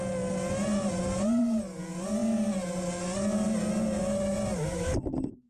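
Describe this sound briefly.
Five-inch FPV quadcopter's T-Motor Velox V2 2207 1750 kV brushless motors and props, heard from the onboard camera, whining with a pitch that rises and falls again and again with the throttle.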